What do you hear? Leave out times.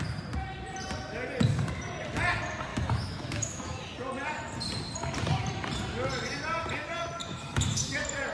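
Basketball being dribbled on a hardwood gym floor, low thuds repeating under a crowd of spectators' and players' voices echoing in the hall.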